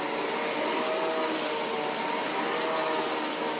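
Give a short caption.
Riccar upright vacuum cleaner running steadily on carpet, a high thin whine over its motor hum, while it is pushed back and forth picking up dog hair.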